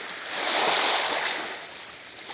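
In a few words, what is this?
waves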